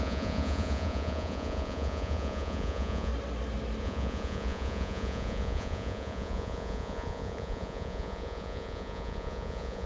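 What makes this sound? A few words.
diesel locomotive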